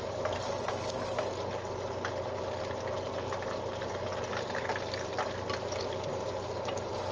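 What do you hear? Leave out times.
Chicken meatballs sizzling steadily as they fry in oil in a nonstick frying pan, with scattered clicks and scrapes from a wooden spatula stirring them.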